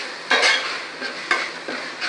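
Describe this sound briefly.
A spoon stirring and scraping a sizzling onion-and-green-masala mix in a stainless steel pot, with frequent uneven metallic clinks and scrapes over the steady hiss of frying.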